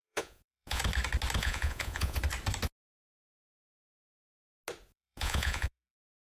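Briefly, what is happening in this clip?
Computer keyboard typing.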